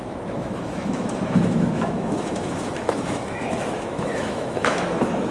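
Hoofbeats of a cantering horse on an indoor arena's sand surface, muffled and faint, with a couple of sharper knocks.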